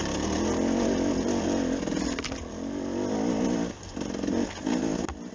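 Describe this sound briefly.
KTM 250 EXC two-stroke enduro motorcycle engine running under load on the trail, heard from on board, its note rising and falling with the throttle and dropping off briefly several times as the throttle closes.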